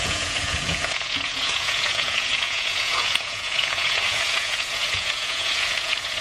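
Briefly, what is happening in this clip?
Chicken pieces sizzling as they fry in oil in a pan, with a spatula stirring and turning them.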